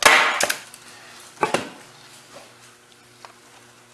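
A hand staple gun firing a staple through screen mesh into a door frame: one sharp snap with a quick light click after it, then a softer click about a second and a half later.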